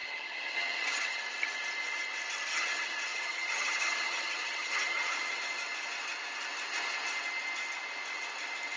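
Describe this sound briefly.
Centre lathe running with a cutting tool machining a large spinning disc-shaped workpiece.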